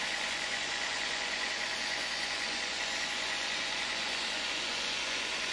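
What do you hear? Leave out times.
Band sawmill running and ripping lengthwise through a large acacia hardwood log: a steady, loud mix of machine noise and blade hiss with a faint high whine.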